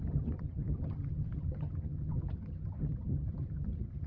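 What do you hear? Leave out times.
Raindrops tapping on a GoPro camera's housing: many irregular taps over a low, uneven rumble of wind on the microphone.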